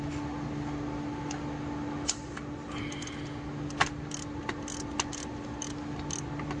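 Scattered sharp clicks and knocks of a ratchet and 12 mm socket working the bolts on the A/C compressor's refrigerant lines, over a steady low hum.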